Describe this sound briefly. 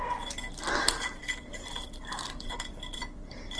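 Shell of a raw swimming crab being pried open and pulled apart by hand: scattered sharp cracks and clicks with some wet crackling.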